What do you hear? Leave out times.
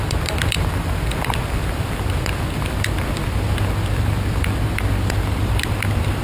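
Raindrops striking the camera.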